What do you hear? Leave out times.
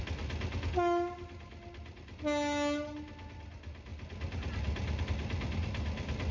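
Electric locomotive horn sounding two short blasts.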